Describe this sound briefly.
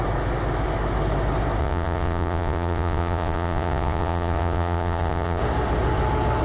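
Alsthom ALS-class diesel locomotive's MTU engine idling steadily.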